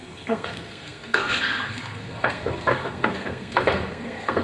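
A steel spoon stirring and mashing potato-and-onion stuffing as it fries in a nonstick kadhai, scraping the pan in a run of short strokes that begins under half a second in, over a light sizzle.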